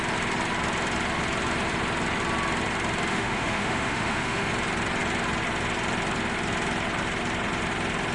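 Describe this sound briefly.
Heavy diesel machinery engine running at a steady, unchanging speed, with a constant hum and no revving.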